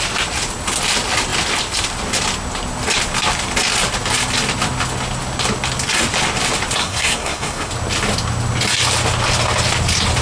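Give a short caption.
Clear plastic stretch wrap crinkling and crackling as it is pulled and peeled off a cardboard box.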